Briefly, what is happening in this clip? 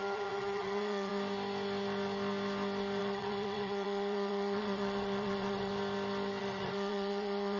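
SEC-E9 automatic key cutting machine's spindle motor running steadily while its cutter mills the first side of a car key blade, a constant motor hum with metal-cutting noise over it.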